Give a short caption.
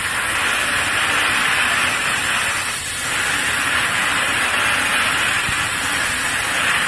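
A jet of liquid spider-web remover hissing as it sprays and spatters against a corrugated metal ceiling and painted board walls.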